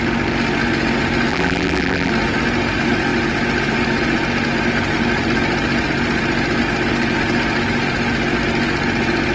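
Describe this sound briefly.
Film projector running steadily: a constant mechanical whir and hum that does not change.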